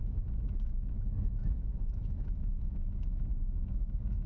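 A car driving on an unpaved gravel road: a steady low rumble of tyres and engine, with scattered small clicks of loose stones.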